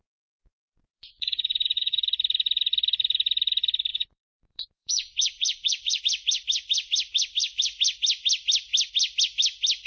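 Prenjak, a small Indonesian warbler, singing. A buzzy trill of about three seconds comes first, then a single short note, then a fast run of sharp repeated notes, about five a second, lasting some six seconds.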